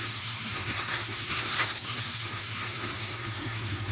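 Noodles and vegetables sizzling in a hot wok, a steady hiss over a low hum, with a few light clicks of the utensil against the wok and a sharper one near the end.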